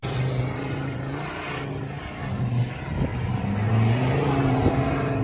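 Vehicle engine running under load, its pitch drifting slowly up and down, with a couple of light knocks. The sound cuts in abruptly just after the start.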